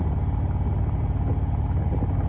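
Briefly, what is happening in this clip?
Wind buffeting the microphone over a touring motorcycle's engine at highway speed.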